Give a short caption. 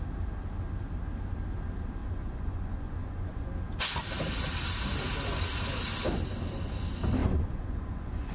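Inside a Toyohashi Railway 1800 series electric train.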